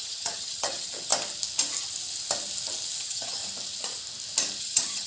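Sliced onions sizzling in hot mustard oil in a wok. A metal spatula scrapes and taps against the pan at irregular intervals, about twice a second, as the onions are stirred.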